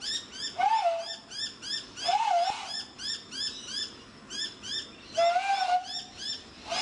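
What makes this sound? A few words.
hand bird call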